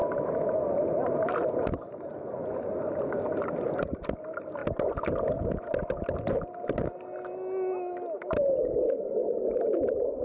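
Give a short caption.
Muffled splashing and bubbling water picked up by an underwater camera in a swimming pool.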